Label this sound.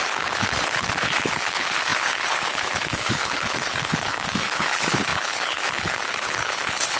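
rain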